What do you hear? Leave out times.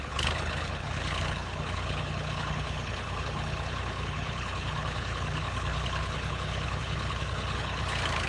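Diesel tractor engines running hitched together in a tug-of-war pull.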